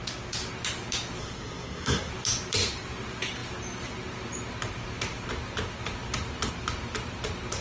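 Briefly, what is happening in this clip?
A ball of clay slapped back and forth between the palms to round it for throwing.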